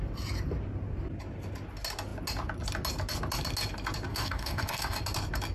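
Screwdriver tightening a screw deep inside the metal buffer tube of an airsoft M4. From about two seconds in there is an irregular run of small, sharp metallic ticks, several a second.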